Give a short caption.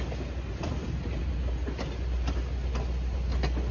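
A train rolling past close by: a heavy low rumble of railcars with repeated sharp clicks of wheels on the track.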